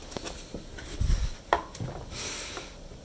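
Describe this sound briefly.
Hands handling a Tello drone's moulded plastic packaging case.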